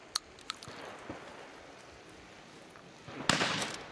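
A shotgun shot from another shooter on the trap line about three and a half seconds in, a sharp report with a short echoing tail. Before it come a few light clicks.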